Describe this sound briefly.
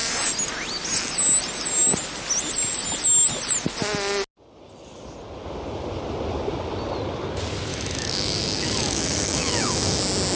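Dolphins vocalizing underwater: rapid clicking, two buzzing pulsed calls and high whistles that slide up and down.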